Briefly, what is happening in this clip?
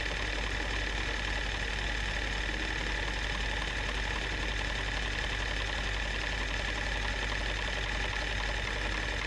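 Film projector running: a steady mechanical clatter with a constant low hum, the soundtrack of a silent 8 mm home movie.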